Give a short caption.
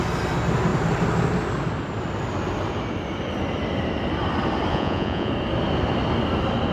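Two English Electric Class 37 diesel locomotives, each with a V12 engine, working hard as they pull away and pass with a train of coaches.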